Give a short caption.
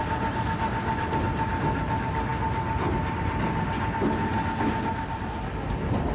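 Sugar beet unloading machinery running: a steady high whine over a mechanical rumble.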